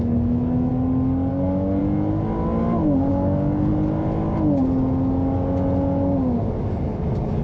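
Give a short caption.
Ferrari 296 GTB's twin-turbo V6 accelerating on track.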